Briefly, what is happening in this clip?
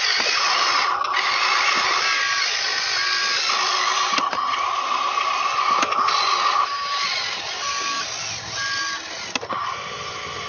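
Electric drive motor and gearbox of an RC dump truck whining steadily as it drives over dirt.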